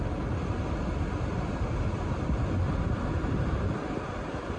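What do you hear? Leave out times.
Steady rushing noise inside a moving car's cabin.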